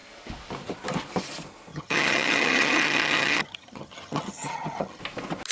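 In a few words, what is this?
drill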